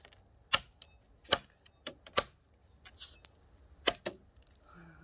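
Hand-forged steel chopper blade striking a wooden log in a series of sharp chops, about one every 0.8 seconds, with two close together about four seconds in.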